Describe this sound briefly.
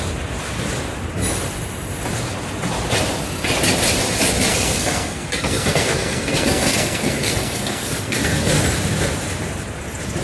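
Freight train rolling past: a steady rumble of railcars with the clack of steel wheels over rail joints.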